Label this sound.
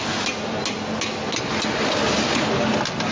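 knocking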